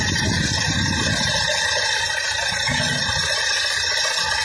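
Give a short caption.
Heavy diesel engine of a wheel loader running, holding another loader up in its bucket.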